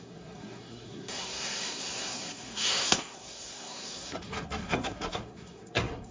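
Oxy-acetylene cutting torch hissing as it cuts steel and throws sparks, with a louder rush of gas about two and a half seconds in that ends in a sharp pop. Knocks and clatter follow from about four seconds in.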